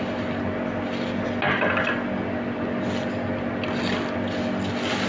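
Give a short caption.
Steady room hum.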